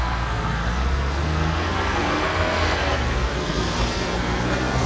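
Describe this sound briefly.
Road traffic at a city intersection: a steady rush of passing cars.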